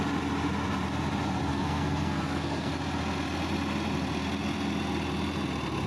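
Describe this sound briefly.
Sonalika DI-50 RX tractor's diesel engine running steadily as it pulls a rear-mounted rotary tiller through flooded paddy mud.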